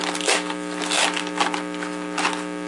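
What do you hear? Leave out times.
Plastic sleeve crinkling and rustling in irregular bursts.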